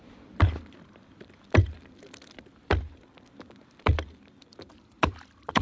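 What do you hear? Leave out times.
Hatchet chopping in a long series of sharp blows.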